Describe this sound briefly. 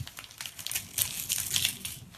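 Shiny wrapping paper being crinkled and torn off a metal tin by hand: an irregular run of crackles and rustles.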